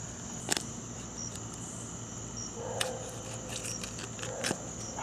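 Crickets chirring steadily, a constant high-pitched trill, with a few faint clicks spaced through it.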